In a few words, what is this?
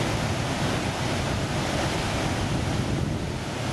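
wind and waves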